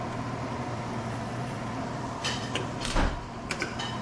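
Snapper fillets frying in a very hot pan of olive oil with blackening seasoning: a steady sizzle over a low hum, with a few clinks and knocks of a utensil against the pan between about two and a half and four seconds in.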